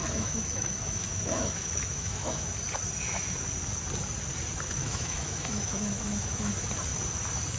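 Forest insects calling steadily, one continuous high-pitched tone, over a low rumble, with a few faint ticks and a sharp click near the end.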